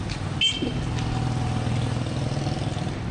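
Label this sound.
vehicle engine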